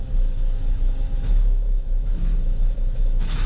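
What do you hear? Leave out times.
Engine of heavy farm machinery running steadily with a low rumble while a feed mixer is loaded.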